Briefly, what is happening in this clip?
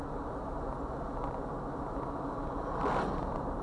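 Car driving at road speed on wet pavement, heard from inside the vehicle: steady tyre and engine noise with a low hum, broken by three brief thumps.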